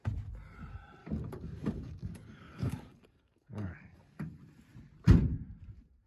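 Knocks and rustling of someone climbing out of an old van, then the van's door slammed shut about five seconds in, the loudest sound.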